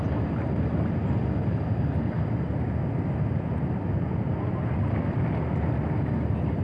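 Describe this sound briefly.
Steady low rumbling noise of wind buffeting the microphone over open water.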